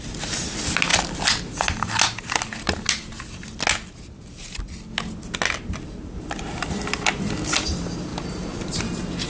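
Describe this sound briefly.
A small plastic window alarm and its cardboard packaging being handled on a tabletop.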